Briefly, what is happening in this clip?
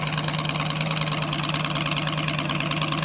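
350 small-block Chevy V8, swapped into a riding lawn mower, idling steadily.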